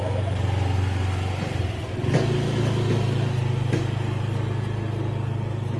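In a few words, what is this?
engine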